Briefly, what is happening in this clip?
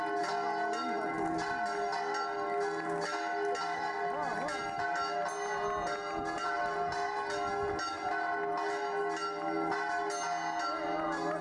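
Church bells ringing in a fast, continuous peal, the strokes coming thick and overlapping in a loud, steady ringing.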